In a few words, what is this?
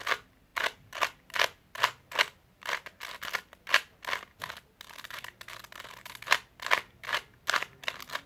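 Rubik's Cube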